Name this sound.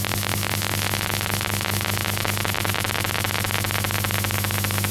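soundtrack noise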